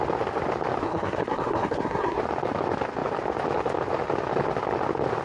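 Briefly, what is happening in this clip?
Steady rain falling, a dense patter of drops.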